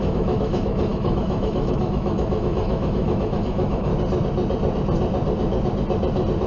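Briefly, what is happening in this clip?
Historic electric streetcar running along its track: a steady low rumble with a faint hum.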